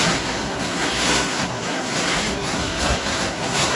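Silver-coated tent fabric being handled and pulled over a tent, rustling in a string of uneven strokes.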